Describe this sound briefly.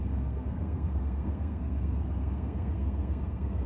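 Diesel locomotives of a loaded coal train rumbling low and steady as the train approaches.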